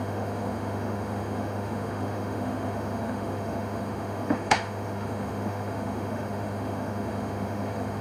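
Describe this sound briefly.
Steady low electrical hum over faint background hiss.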